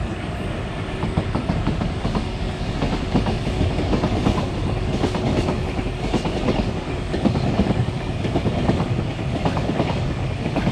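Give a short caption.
Container freight train behind an EF81 electric locomotive rolling past, its wagons' wheels clacking over rail joints in a steady rhythm over a low rumble.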